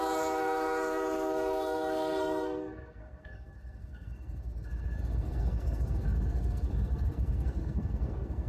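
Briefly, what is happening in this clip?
Canadian Pacific GE ES44AC diesel locomotive sounding its multi-tone air horn for a grade crossing: five blasts, two long, two short, and a final long one.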